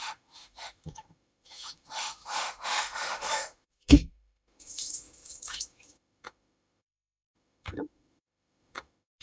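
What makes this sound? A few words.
food preparation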